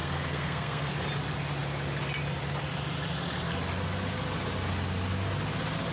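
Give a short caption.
Engines of a farm truck and a Kubota DC-105X tracked combine harvester running as they drive across muddy ground.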